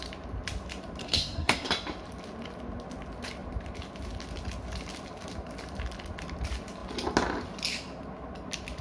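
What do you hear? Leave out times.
Small plastic packaging being crinkled and rustled by hand while a Beyblade's parts are unpacked.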